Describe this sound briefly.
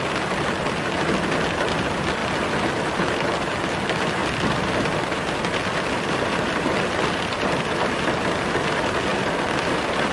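Steady rain falling on a car, heard from inside the cabin: an even hiss of rain on the roof and windows, with a few brief low rumbles.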